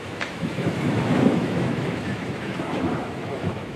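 A roomful of people sitting down at once in upholstered chairs: a steady spread of rustling and shuffling from clothes and seats, with one sharp click about half a second in.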